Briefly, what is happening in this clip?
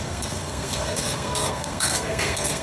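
A steel spatula and scraper tapping and scraping on a flat steel teppanyaki griddle as fried garlic is chopped and pushed around for garlic rice. It is an irregular run of sharp metal clicks and scrapes over a faint sizzle.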